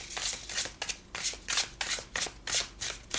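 A deck of tarot cards shuffled by hand: a run of quick, short card sounds at about four a second.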